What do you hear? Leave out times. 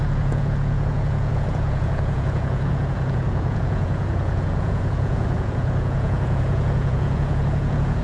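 A four-wheel-drive vehicle's engine running steadily while driving, its note rising and falling a little with the throttle, under continuous road and tyre noise.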